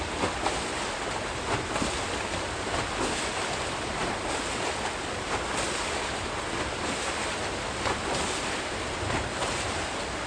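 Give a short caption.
Archimedes screw hydro turbine turning in the river: steady rushing and churning water with frequent small splashes.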